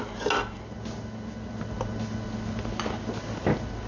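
Sausage pieces tipped from a glass bowl into a Thermomix's stainless-steel jug, with one short clink of bowl against jug about half a second in, then a few faint light knocks.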